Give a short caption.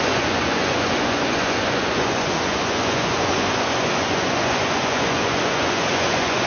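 A swollen mountain river rushing through whitewater rapids.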